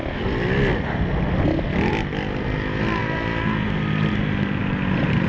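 Small motorcycle engine running under way on a dirt track, loud and close. The engine note holds steady for a stretch about halfway through, with a few short rises and falls in pitch around it.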